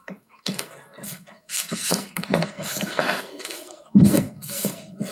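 Paper textbook pages rustling and scraping as they are handled, in a series of short, uneven noises, with one louder knock about three and a half seconds in.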